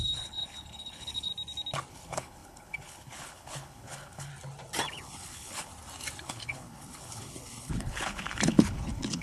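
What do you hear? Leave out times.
Dry soil and grass scraped and rustled by hand as a deminer digs out around a buried landmine.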